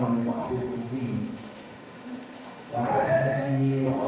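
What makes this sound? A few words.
man's voice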